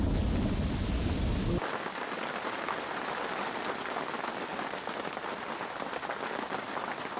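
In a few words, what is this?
rain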